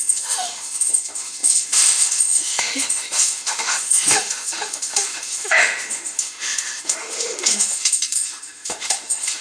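Boxer dogs whining in several short pitched whines that bend up and down, over scuffling and sharp clicks of paws and a soccer ball on a tile floor.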